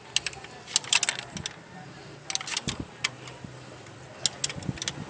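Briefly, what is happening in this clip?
Scattered metallic clinks and taps of a wrench on the timing-belt end of a Toyota 2C diesel engine as the crankshaft is turned by hand to check the valve timing; the engine is not running.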